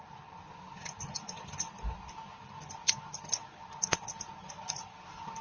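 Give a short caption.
Thin copper wires being twisted together by hand onto an earphone cable: irregular sharp clicks and crinkles.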